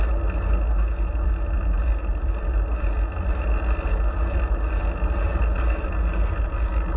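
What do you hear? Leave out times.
Steady, loud rumble of wind and road noise on a GoPro Hero4's microphone while riding a fixed-gear bicycle at speed.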